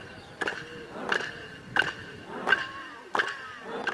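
Clapsticks struck in a steady ceremonial beat, about three strikes every two seconds, each with a short bright ring.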